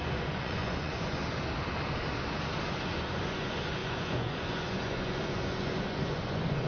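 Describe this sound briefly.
Jet engines of an Airbus A319 running at low taxi power as it rolls by: a steady rushing noise with a low hum underneath.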